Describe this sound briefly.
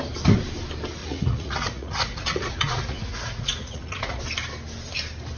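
A person quietly chewing barbecue chicken, with scattered faint clicks and taps of a fork in a foam takeout tray.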